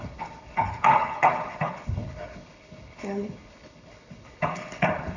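Rough play with a Labrador close to the phone: quick knocks and scuffles in two bursts, about half a second in and again near the end, with short voiced sounds mixed in.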